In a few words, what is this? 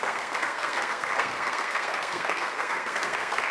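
applause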